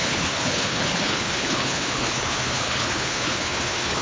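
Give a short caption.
D&S Super 5000 in-bay automatic car wash spraying water over a car.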